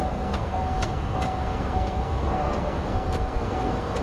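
Light, irregular clicks and taps of hands handling parts inside an opened car door, over a steady background hum with a constant thin tone.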